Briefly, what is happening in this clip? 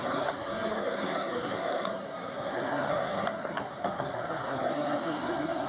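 Kobelco 135 hydraulic excavator's diesel engine running steadily under load as it digs and swings its bucket of dirt, with a few short knocks along the way.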